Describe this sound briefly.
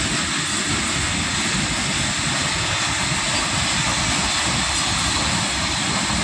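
Freight wagons of an Indian Railways goods train rolling past on the rails: a steady loud rumble and clatter of steel wheels.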